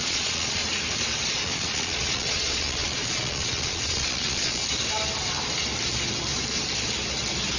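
Stick (shielded metal arc) welding arc crackling and sizzling steadily without a break as the electrode burns on the steel.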